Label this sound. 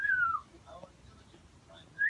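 whistling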